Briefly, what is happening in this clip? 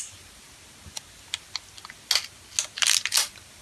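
Scattered small clicks and taps of hands handling hard plastic pen packaging.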